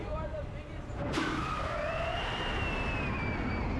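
Intamin drop tower seats released into free fall: riders' voices, then about a second in a sudden rush of loud wind noise that carries on, with a long high held tone over it that slowly falls in pitch.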